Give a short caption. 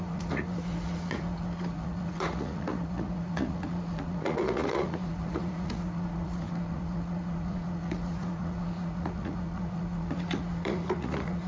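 Plastic stacking rings clicking and knocking against a high chair's plastic tray as they are handled and patted. The taps are scattered.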